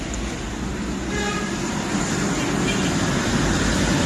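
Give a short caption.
City street traffic noise with motorbikes and cars passing, heard from inside a parked car.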